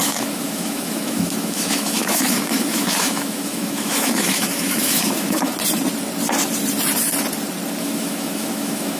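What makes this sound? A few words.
paper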